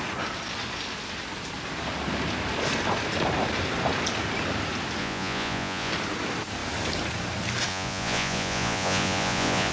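Steady outdoor street noise: a low rumble with hiss and a few faint clicks.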